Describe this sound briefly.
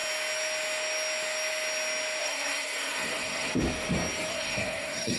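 Small electric air pump running steadily as it inflates a sleeping mat: a rushing of air with a steady whine.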